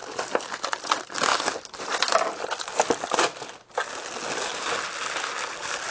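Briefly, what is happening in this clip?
Clear plastic wrapping crinkling and rustling as hands handle it and work it off a soldering station.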